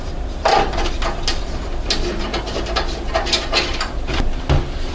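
Screwdriver backing screws out of a desktop PC's metal back panel: scattered small clicks and scrapes, the sharpest about a second in.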